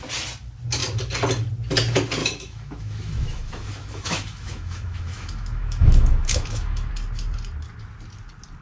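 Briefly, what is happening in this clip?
Irregular small metallic clicks and rattles as the internals of a Shimano Nexus 7-speed hub are taken apart by hand with a small tool, to get at a bearing that runs rough.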